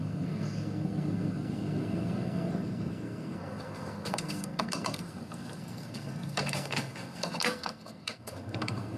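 Metal hand tool clicking and tapping against a car's front wheel hub, in two short clusters of sharp clicks over a low steady hum.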